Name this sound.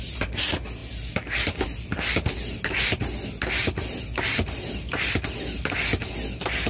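air pump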